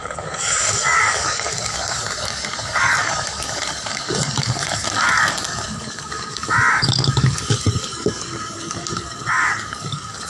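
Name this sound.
crow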